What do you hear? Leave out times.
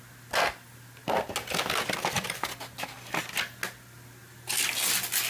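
Clear plastic packaging tray of a model airliner being handled: a series of clicks and crinkles.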